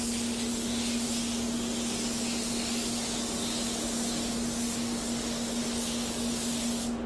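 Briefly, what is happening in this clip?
Steady hum of the spray booth's fans under the hiss of compressed air from a SATA X5500 spray gun spraying water-based base coat.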